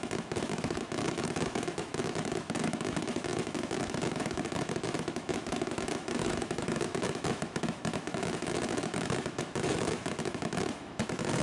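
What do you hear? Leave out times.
Aerial fireworks shells bursting in a dense, almost unbroken barrage of bangs and crackling, loud throughout.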